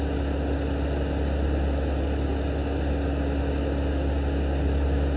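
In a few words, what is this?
machine hum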